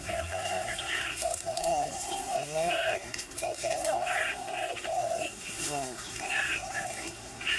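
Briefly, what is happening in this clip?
Birds calling: a near-continuous run of short, low, arched notes, with higher chirps over them now and then.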